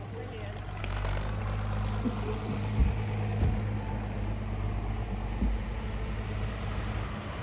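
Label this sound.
tractor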